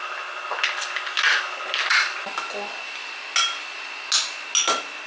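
Eating utensils clinking and tapping against a bowl: a string of short, sharp clicks at irregular intervals, about eight or nine in all.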